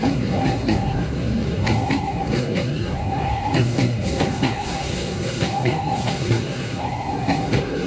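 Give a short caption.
Container freight train wagons rolling past, a steady rumble with wheels clacking over the rail joints. Over it.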